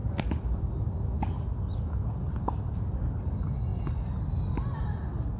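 Tennis balls being struck with rackets and bouncing on a hard court: a few sharp pops, irregularly spaced, over a steady low rumble.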